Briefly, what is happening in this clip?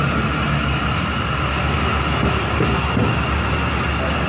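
Steady roar of a gas burner at full flame under a pot of boiling milk tea.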